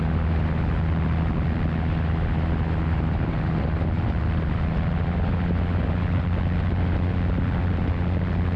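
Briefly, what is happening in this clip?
AutoGyro Cavalon gyroplane in flight: its Rotax 915 iS turbocharged four-cylinder engine and pusher propeller running at a steady note under heavy wind rush on the outside microphone.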